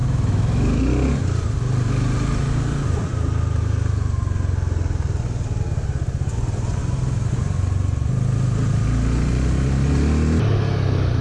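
Motorcycle engine running as the bike rides off at low speed, its note shifting up and down a few times.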